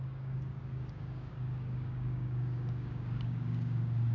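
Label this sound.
engine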